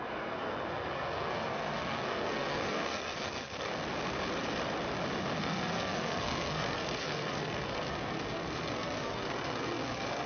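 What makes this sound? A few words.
rocket engine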